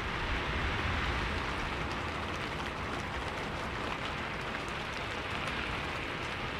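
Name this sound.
rain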